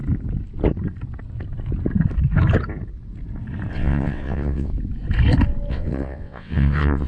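Water rushing and gurgling against a speargun-mounted camera as a spearfisher dives underwater: irregular surges of rumbling water noise with a few sharp clicks.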